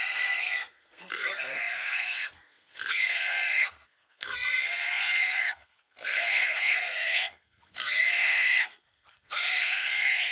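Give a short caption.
Feral pig squealing loudly while held by pig dogs and a hunter.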